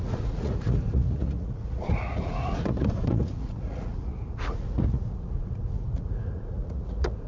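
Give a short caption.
Hollow clunks and knocks from a plastic fishing kayak and the gear in it as it is handled.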